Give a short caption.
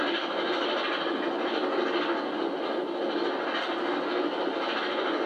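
Steam trains running side by side at speed, heard from a carriage window: a Victorian Railways R class steam locomotive working hard on the parallel track beside the moving train, a steady rushing rumble of exhaust, wheels and wind. It is replayed through a television's speaker, so the sound is thin, with no deep bass.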